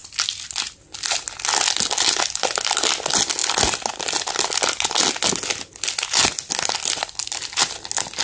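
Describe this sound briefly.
Soft, faint squishing of foam clay being kneaded by hand.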